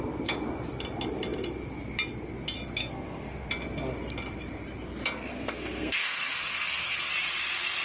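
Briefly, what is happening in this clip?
A spanner clicking and clinking on the nuts and steel plate of a bandsaw mill's drive pulley as the bolts are worked tight, over a low rumble.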